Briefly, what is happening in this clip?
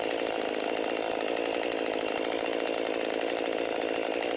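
Gasoline chainsaw running steadily at idle, with no revving.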